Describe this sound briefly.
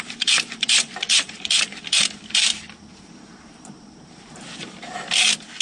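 Hand socket ratchet clicking as 13 mm bolts are turned out.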